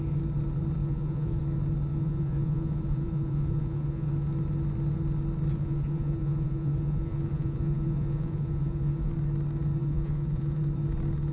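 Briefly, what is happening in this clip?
Airbus A319 cabin noise on the ground with the jet engines at idle.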